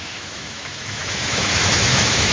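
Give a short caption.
Heavy wind-driven rain in a severe thunderstorm, pouring onto and off a house's roof edge and gutter as a steady, dense hiss.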